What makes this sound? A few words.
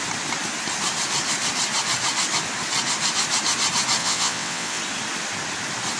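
grater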